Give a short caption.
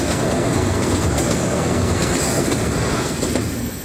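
JR West 115 series electric train crossing a steel girder bridge. Its rumble builds as it approaches.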